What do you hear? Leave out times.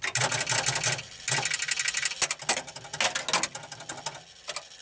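Williams Fun Fest electromechanical pinball machine working after a coin drop.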